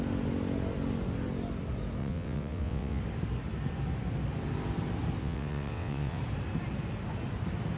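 Busy street traffic: motorcycle and car engines and passing buses, with voices mixed in. A steady held tone sounds at the start and fades out after about a second and a half.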